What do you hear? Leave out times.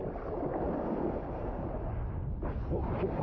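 Strong wind buffeting the camera microphone over rushing, splashing water as a kitefoiler rides across choppy water.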